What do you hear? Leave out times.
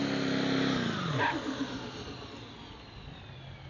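Chevrolet Silverado HD diesel pickup revving hard with its rear tyres spinning in a burnout, the engine note climbing and wavering.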